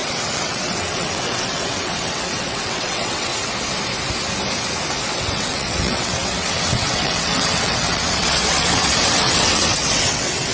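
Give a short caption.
Steady rushing of muddy floodwater pouring down a flooded street.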